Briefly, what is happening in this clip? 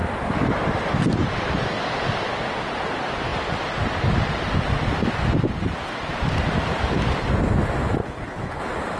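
Surf breaking and washing on a sandy ocean beach, a steady wash of waves.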